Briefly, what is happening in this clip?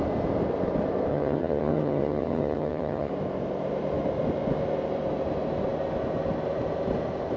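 Motorcycle engine running at a steady cruise of about 40 mph, with wind and road noise, its pitch drifting slightly up and down.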